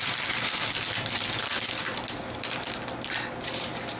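Metallic foil pot wrapping crinkling and crackling as it is handled and cut with scissors, with irregular sharp crackles, busier in the first half and thinning out toward the end.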